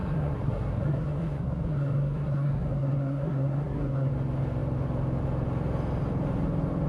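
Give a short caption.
GM V8 engine with its cylinder deactivation (DoD) deleted, running through an exhaust with the cutouts open while driving. It drones steadily.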